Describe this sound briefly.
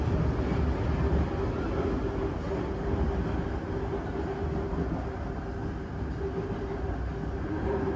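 Osaka Metro 30000 series subway train running at speed.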